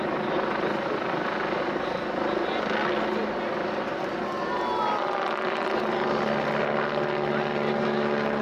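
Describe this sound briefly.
Military helicopter flying overhead, its rotor and turbine engines running steadily.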